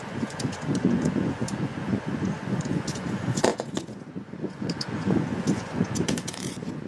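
Lego pieces clicking and rattling as small plastic bricks are handled and pressed onto a Lego car: scattered sharp clicks, the loudest about three and a half seconds in and a quick run of them near the end, over low continuous background noise.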